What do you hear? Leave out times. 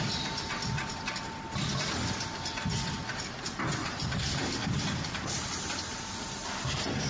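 Automatic 5 L piston filling and screw-capping machine running: irregular mechanical knocks and clunks with bursts of hiss.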